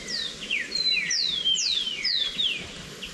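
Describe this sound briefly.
Birds chirping, many short quick calls repeated all through.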